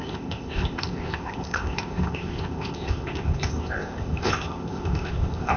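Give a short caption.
A man chewing food close to the microphone: wet, smacking mouth sounds with scattered clicks.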